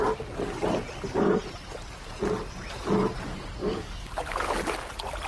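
Brown bear breathing hard as it swims, a run of short, low breaths about once a second that fade out in the last couple of seconds.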